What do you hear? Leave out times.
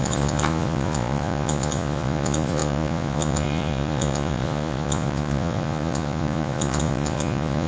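Scattered, irregular clicks of a computer mouse and keyboard, over a steady low electrical hum.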